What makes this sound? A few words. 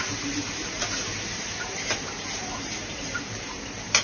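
frying pan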